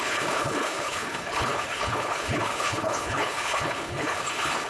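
A large upwelling of gas boiling up through river water, churning and splashing continuously with deep bubbling bloops about twice a second. The uploader takes it for swamp gas (methane) rising from deep down.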